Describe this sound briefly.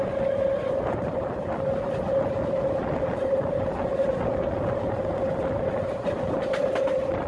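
SuperVia Série 400 electric multiple-unit train running along the line, with the rumble of wheels on rail and a steady whine that climbs slowly in pitch as it gathers speed.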